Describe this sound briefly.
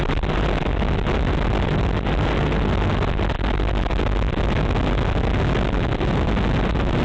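Loud, steady rushing noise on the FPV drone's video-link recording.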